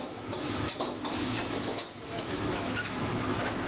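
Stir-frying in a wok: a metal ladle knocking and scraping against the steel wok in several sharp clanks, over the steady hiss of food frying on a gas wok burner.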